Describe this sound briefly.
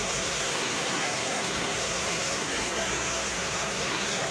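Chassis dyno cell with a VW Golf GTI on the rollers: a steady, loud rush of fan and roller noise, with high whines that fall slowly in pitch, like the rollers spinning down.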